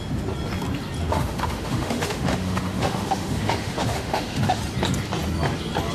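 Horse's hooves clip-clopping on pavement, about three beats a second, over a low steady rumble.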